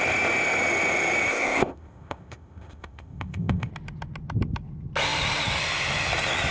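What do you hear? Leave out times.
Goxawee 4-inch mini cordless electric chainsaw cutting through a log, its motor whine sagging in pitch under load.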